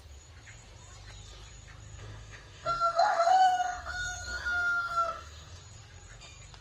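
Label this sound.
rooster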